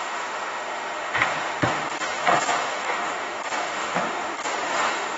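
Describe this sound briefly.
Computer mouse clicking: about a dozen faint, sharp clicks at irregular spacing, some close together in pairs, over near-silent room tone.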